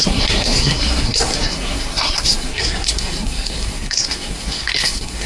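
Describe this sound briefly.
Car cabin rattling and jingling as an earthquake shakes the parked car: many sharp metallic clicks and clinks over a low rumble, growing gradually quieter as the shaking eases.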